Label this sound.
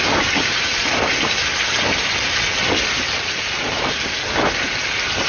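frying pan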